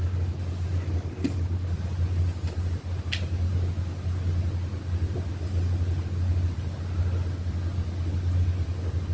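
A steady low hum, with a few faint clicks, the clearest about three seconds in.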